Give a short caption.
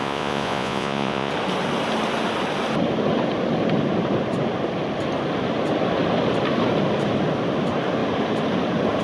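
Sea waves washing against the shore: a steady rushing that swells and eases slowly, with wind on the microphone.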